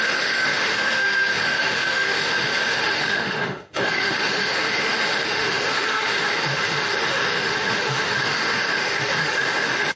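Countertop blender motor running, grinding shallots, garlic, ginger and spice powders into a paste, with a steady whine over the churning. It stops for a moment about three and a half seconds in, runs again for about six seconds, then cuts off.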